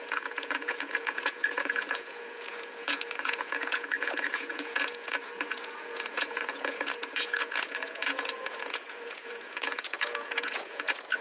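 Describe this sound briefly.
Ratcheting hand screwdriver clicking in short irregular runs as it drives a bolt into a plastic Cuban yo-yo handline spool, with small knocks from the spool being handled.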